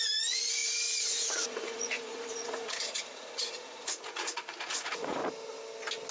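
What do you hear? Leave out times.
INGCO jigsaw running with a steady hum.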